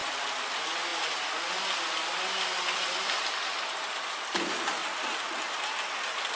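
Steady hiss of rain, with a single sharp knock about four and a half seconds in; the sound cuts off suddenly near the end.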